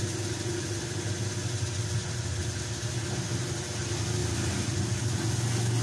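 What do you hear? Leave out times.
Steady low drone of a running motor, without change in pitch or level.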